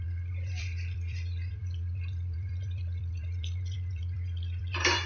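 Pot of chicken and moringa-leaf soup simmering, with faint scattered bubbling pops over a steady low hum. A brief, louder noisy sound comes about four and a half seconds in.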